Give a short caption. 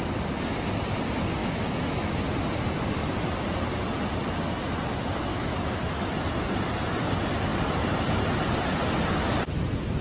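Floodwater gushing out of concrete dam sluice gates and down the spillway.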